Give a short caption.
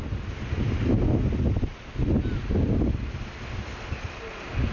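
Wind buffeting the microphone in gusts, a heavy rumble that drops out briefly several times, over the hiss of choppy sea and surf.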